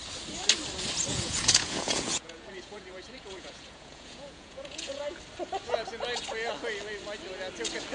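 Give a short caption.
Indistinct voices of people talking.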